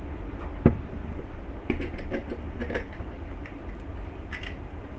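Light plastic clicks and taps of a smartphone mount being fitted onto a Manfrotto Pixi Mini tripod. There is one sharper knock about a second in, then a quick cluster of small clicks, and two or three more near the end.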